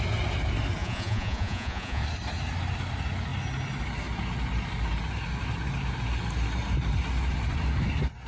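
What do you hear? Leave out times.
Peterbilt 579 semi truck's diesel engine running with a steady low rumble as the tractor-trailer drives slowly past.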